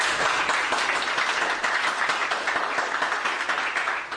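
A small crowd applauding: many hands clapping in a dense, steady patter that dies away near the end.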